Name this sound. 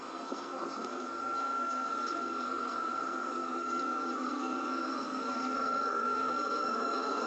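model boat motor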